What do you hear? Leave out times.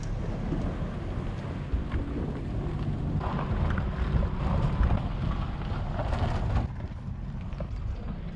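Boat on a trailer being towed over a rough dirt road: a steady low rumble of tyres and jolting, with wind buffeting the boat-mounted microphone.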